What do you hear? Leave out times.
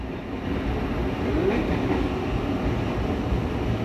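Diesel locomotive running, heard from inside its cab, with a steady rumble. The locomotive's horn sounds two short blasts.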